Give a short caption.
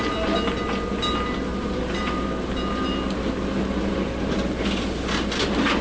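Streetcar running on its rails.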